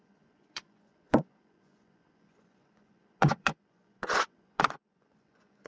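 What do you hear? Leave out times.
Trading-card packs being opened and cards handled: wrappers crinkling and cards snapping and clicking at irregular intervals, with denser bursts of crackling now and then.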